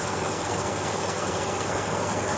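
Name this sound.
rice harvester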